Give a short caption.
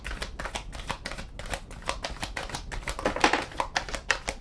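A deck of tarot cards being shuffled by hand: a quick, uneven run of card flicks and slaps.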